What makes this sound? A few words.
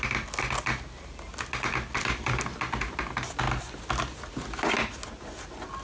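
helmet handling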